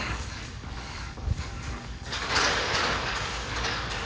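Footsteps on a hard shop floor as people walk through a large workshop, with uneven room noise. A louder rush of noise comes about two and a half seconds in.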